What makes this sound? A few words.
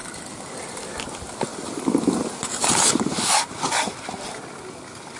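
fish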